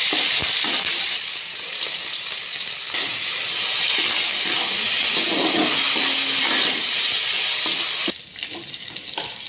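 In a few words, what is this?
frying rice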